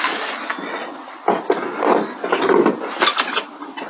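Scattered sharp knocks and clicks of an alloy wheel being lifted and lined up on a van's wheel hub, the loudest knock about two seconds in.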